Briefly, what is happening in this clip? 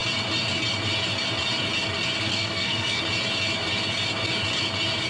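Large metal lathe running steadily, spinning a steel driveshaft tube while a parting tool cuts into it. It is a loud, even mechanical drone with several steady whining tones.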